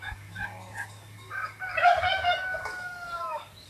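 A rooster crowing faintly: one long drawn-out call starting about two seconds in that drops in pitch at its end, with a few short calls before it.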